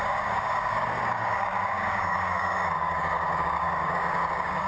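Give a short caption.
Blade 350 QX quadcopter's electric motors and propellers running in flight, heard from its onboard camera: a steady drone with a lower hum that shifts up and down in pitch.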